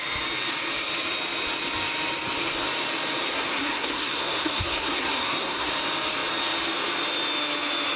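Electric kitchen mixer grinder running steadily at full speed, grinding masala: a loud, even whir with a thin high whine over it.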